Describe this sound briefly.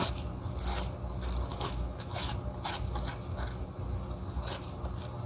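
Metal spatula spreading sticky clear adhesive over a boot heel and a rubber heel-plate blank: a run of short, irregular scrapes and tacky clicks.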